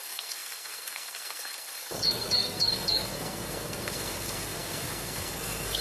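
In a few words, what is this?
waterfall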